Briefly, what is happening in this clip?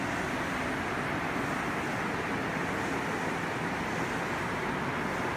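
Montreal Metro MR-73 rubber-tyred train.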